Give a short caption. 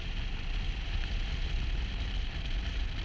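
Motorcycle engine running at a steady cruise, mixed with strong wind noise on the microphone.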